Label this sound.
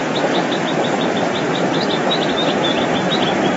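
bird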